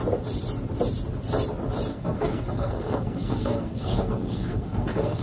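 Safety razor scraping stubble on the neck in short, faint, scratchy strokes.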